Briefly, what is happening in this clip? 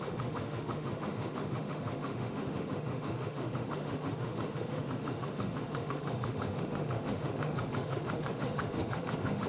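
Usha 550e computerised embroidery machine stitching a design.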